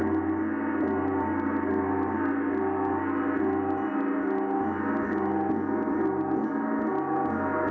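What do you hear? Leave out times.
Large planetary Jupiter gong played continuously with a mallet, sustaining a dense, steady wash of many ringing tones at an even loudness.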